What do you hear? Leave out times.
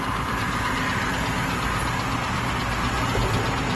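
Steady mechanical rumble and hiss of an indoor shooting range, with no gunshots.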